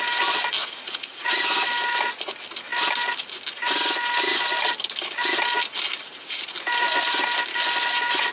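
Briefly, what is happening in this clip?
Juki sewing machine stitching slowly in short starts and stops, its motor whining, mixed with frequent light clicks of plastic sewing clips being pulled off the seam and dropped onto the machine bed.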